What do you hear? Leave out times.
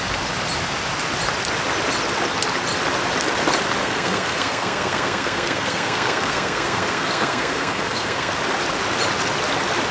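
Fast-flowing river rushing steadily over rocks.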